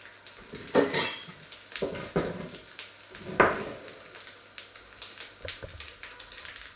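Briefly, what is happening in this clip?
Metal pots, lids and utensils clinking and scraping.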